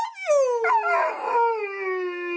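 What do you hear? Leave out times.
Five-month-old Rhodesian Ridgeback puppy howling in a run of howls. Each howl starts high and slides down to a held lower note.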